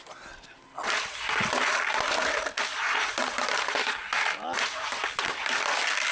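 Skateboard wheels rolling over rough asphalt with a steady grinding rumble, broken by several sharp clacks of the board's deck and trucks hitting the ground as the skater bails.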